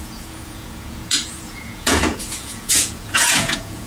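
Four short rustling handling noises about a second apart, from wire being worked on by hand, over a faint low hum.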